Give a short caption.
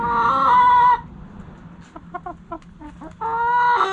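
Domestic chickens calling.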